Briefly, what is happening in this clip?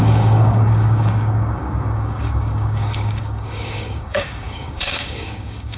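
A 7/16 wrench working a brake line flare nut into a brass fitting: scraping and handling noise over a steady low hum.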